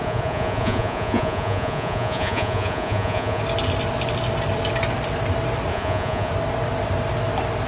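Thick raw cold-process soap batter pouring in a steady stream from one stainless steel stockpot into another, with a few faint clicks of metal.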